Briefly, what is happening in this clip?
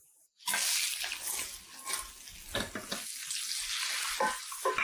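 Whole shrimp sizzling in a frying pan, with knocks and scrapes of stirring against the pan.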